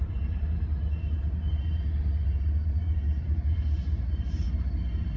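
A steady, loud low rumble.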